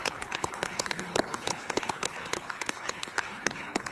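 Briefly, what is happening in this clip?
Audience applauding, with many individual sharp claps standing out from the general clapping.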